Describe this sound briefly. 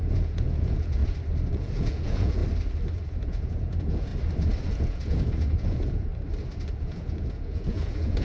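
Inside a double-decker bus on the move: a steady low rumble of engine and road noise, with scattered rattles from the body and fittings.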